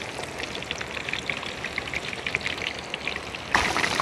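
Hot oil bubbling and crackling as whole chilli-marinated rabbits deep-fry in a large iron kadai, a dense rain-like patter that turns suddenly louder near the end.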